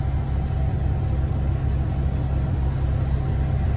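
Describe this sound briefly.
Heavy truck engine running at a steady speed with road noise, heard from inside the cab while the truck is under tow.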